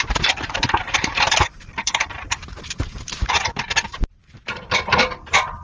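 Small metal parts clinking and tapping as a bolt and washers are fitted into a steel plow mount, then near the end a cordless power drill starts running loudly.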